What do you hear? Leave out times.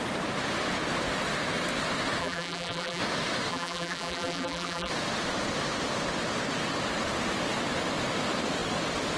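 Ocean surf breaking on a beach: a steady rushing wash of waves.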